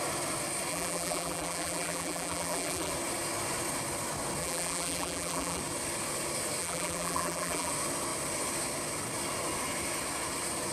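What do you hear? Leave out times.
Boeing 777F freighter's twin GE90 turbofan engines at takeoff thrust: a steady, loud jet roar with a high whine as the aircraft rolls, lifts off and climbs away.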